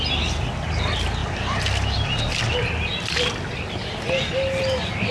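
Outdoor rural ambience with birds chirping high and scattered throughout. From about halfway through, a bird gives a string of short, low repeated notes, and there are a couple of sharp clicks.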